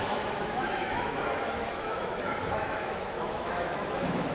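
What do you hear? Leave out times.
Crowd chatter of many overlapping voices echoing in a large indoor hall, with scattered thuds throughout.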